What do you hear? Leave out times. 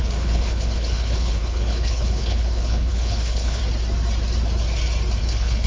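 Steady low background rumble with faint hiss, unchanging, with no distinct events.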